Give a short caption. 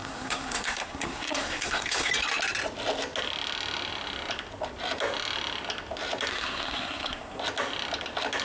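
Irregular clicks, knocks and clatter of small hard objects being handled.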